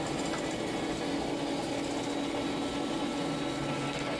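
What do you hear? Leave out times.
South Bend Turnado engine lathe running with its chuck spinning.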